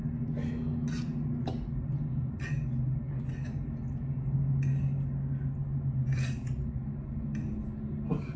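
Eating sounds: a metal fork clinking and scraping on a plate between chewing, with short sharp clicks every second or so and a louder knock near the end. A steady low hum runs underneath.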